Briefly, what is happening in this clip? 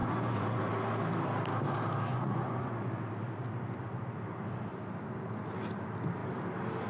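A motor vehicle's engine passing by.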